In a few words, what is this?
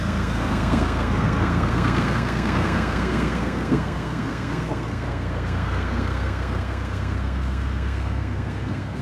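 vehicle engine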